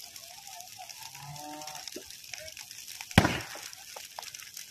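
Brushwood bonfire crackling with many small sharp pops, and one much louder bang a little over three seconds in.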